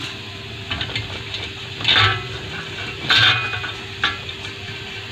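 Roti crumbs being rubbed by hand through a strainer over a steel bowl: a soft rustling scrape with light ticks. Two sharp knocks come about two and three seconds in.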